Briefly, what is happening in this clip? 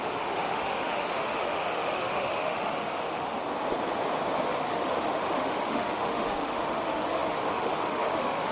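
The Whitewater River rushing over rapids: a loud, steady rush of water noise.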